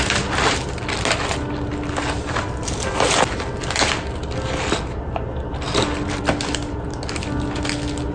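Plastic carrier bag and foil snack packets rustling and crinkling as they are handled, in irregular bursts with a few louder crackles.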